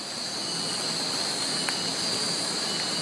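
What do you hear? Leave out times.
Steady outdoor ambience: a constant high-pitched insect drone over an even hiss.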